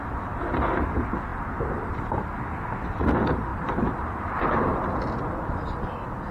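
A few knocks and thumps of gear being handled in a kayak over a steady background rush. The loudest knock comes a little under halfway through, with another a little over a second later.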